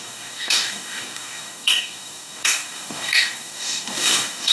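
A series of about six sharp tongue clicks at uneven intervals: the clicking sound used to call cats.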